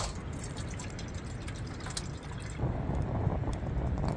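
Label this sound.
pouring liquid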